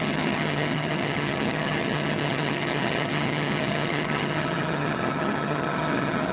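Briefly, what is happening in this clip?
Helicopter engine and rotor noise heard from aboard in flight: a steady drone with several steady whining tones over it.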